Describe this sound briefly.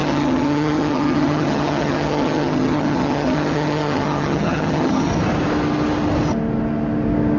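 Heavy hydraulic forging press and manipulator at work on a hot steel billet: a steady machine whine that shifts pitch.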